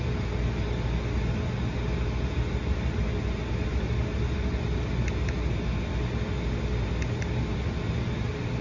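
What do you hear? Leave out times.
Honda Gold Wing flat-six engine idling with a steady low hum.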